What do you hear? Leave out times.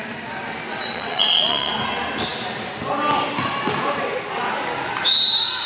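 Futsal game on a hardwood gym floor: the ball repeatedly thuds off the floor and players' feet.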